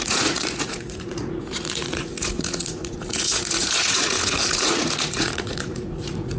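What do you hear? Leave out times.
Foil trading-card pack wrappers being torn open and crinkled by hand, one after another.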